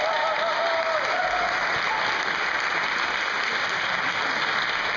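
Audience applauding, with a few long wavering whoops from the crowd in the first second or so.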